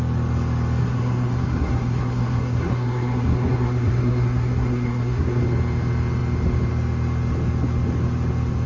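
Outboard motorboat running at a steady speed, the engine's drone mixed with the rush of the churning wake. It cuts off abruptly near the end, leaving a much quieter scene.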